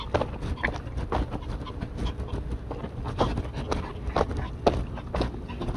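Footsteps on a paved road at a walking pace, about two steps a second, faint and even.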